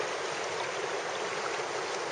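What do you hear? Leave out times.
Shallow rocky mountain stream flowing steadily, a close, even rush of water.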